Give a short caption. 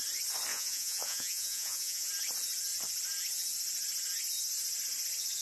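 Summer insect chorus in the woods: a steady, dense high-pitched drone.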